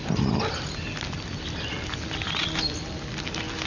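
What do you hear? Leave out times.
A small stick scratching lines into the soft white pore surface of an artist's conk (Ganoderma applanatum), giving faint scrapes.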